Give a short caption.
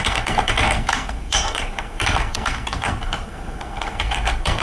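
Typing on a computer keyboard: irregular runs of rapid key clicks, with a few louder keystrokes standing out.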